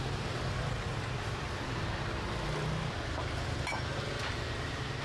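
Steady low rumble of a busy pho kitchen, with a metal ladle clinking against the broth pot and bowls a couple of times near the end.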